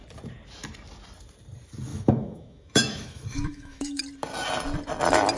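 Kitchen knife clinking against a ceramic bowl and a plastic cutting board, with a couple of sharp knocks, then scraping and clattering from about four seconds in as chopped garlic is scraped off the tipped board into the bowl.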